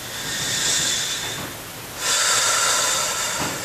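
A man taking one deep breath: a slow inhale that swells over about a second and a half, then, after a short gap, a louder exhale that starts suddenly and fades away.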